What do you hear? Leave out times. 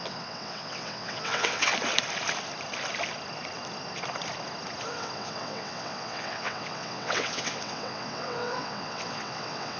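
Steady high drone of insects such as crickets, two thin unchanging tones.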